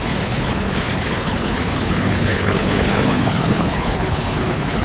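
Road traffic: motor vehicles running past on a busy road, a steady low drone of engines and tyres.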